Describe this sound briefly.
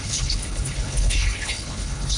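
Water from a garden hose splashing and dripping onto wet rags, coming and going in irregular bursts as they are rinsed.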